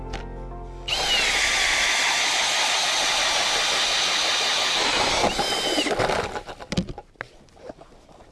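Milwaukee M18 cordless drill driving an ice-auger bit into lake ice. The motor whines up about a second in and runs steadily with the grinding of the blades cutting ice, whines again briefly near six seconds, then stops, followed by quieter scraping and knocks.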